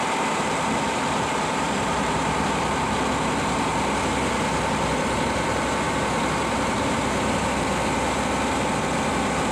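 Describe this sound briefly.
Versatile 2375 four-wheel-drive tractor's Cummins diesel engine running steadily at close range, with a steady high whine over the engine noise.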